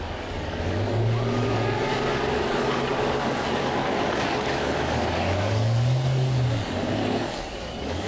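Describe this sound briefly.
School bus engines revving up and down under load as the buses push and shove against each other.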